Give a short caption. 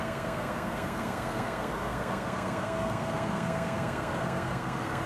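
A heavy diesel truck engine idling steadily, an even rumble with a constant hum.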